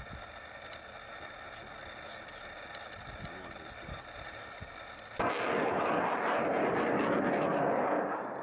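A mine-clearing line charge rocket launched from an armoured vehicle: an abrupt start about five seconds in, then a loud rushing, crackling noise for about three seconds that fades away.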